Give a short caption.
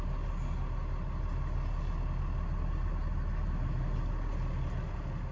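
A 26-foot box truck's engine running, heard from inside the cab as a steady low rumble.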